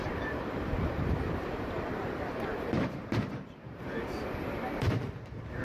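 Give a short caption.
Aerial firework shells bursting overhead.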